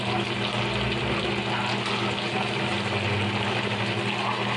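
Peppers, onions and marinated mushrooms cooking in a skillet on the stove, a steady low sizzle and bubble, over a steady low hum.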